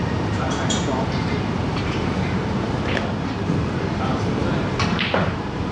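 Snooker room ambience: a steady murmur of background voices and room noise, with a few sharp clicks and knocks, the strongest near the end.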